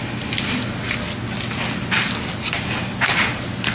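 A utensil scraping and knocking against a mixing bowl in short, irregular strokes as a thick chicken and cream-cheese filling is stirred, over a steady low hum.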